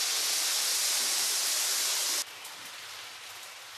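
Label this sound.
model train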